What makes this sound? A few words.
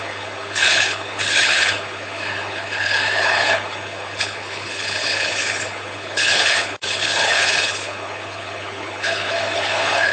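wood lathe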